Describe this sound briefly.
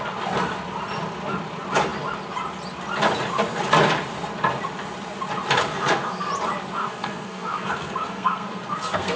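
Mack automated side-loader garbage truck's diesel engine running while its hydraulic arm grabs and tips two wheeled garbage carts, with repeated clatters and bangs of the carts and lids and hissing air brakes.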